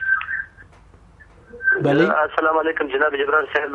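A person speaking over a narrow, thin-sounding line like a telephone connection. A brief snatch of voice comes at the start, then a near pause, then continuous talk from about two seconds in.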